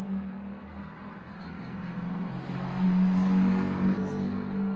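An engine running with a steady low hum, getting louder about three seconds in and easing off near the end.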